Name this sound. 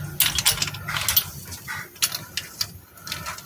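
rocker arms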